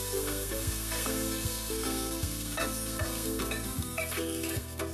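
Burst cherry tomatoes and hot drippings sizzling as they are poured from a grill pan and scraped out with a spatula, with a few short clicks and scrapes of the spatula against the pan.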